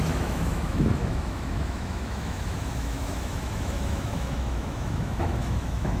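Road traffic on a busy city street: a steady rumble of passing vehicles.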